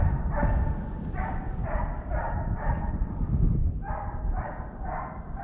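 Coyote hounds barking on a track, about two barks a second with a short pause midway, over a low wind rumble on the microphone.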